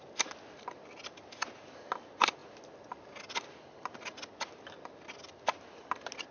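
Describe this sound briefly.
Steel dagger blade shaving a stick of green wood.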